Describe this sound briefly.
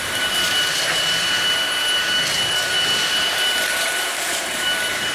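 Kobalt 24V Max cordless stick vacuum running on turbo with its powered brush head on a hard floor: the brushless motor gives a steady high whine over a rushing hiss of air.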